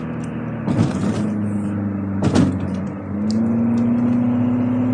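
Car engine and road noise heard from inside the cabin while driving, the engine note rising steadily from about three seconds in as the car picks up speed. Two faint knocks in the first half.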